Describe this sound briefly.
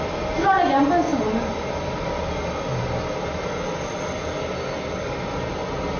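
Whole-body cryotherapy cabin running, a steady hiss of its chilling air flow as the chamber cools toward minus 160 degrees.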